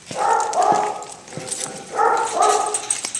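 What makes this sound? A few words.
dog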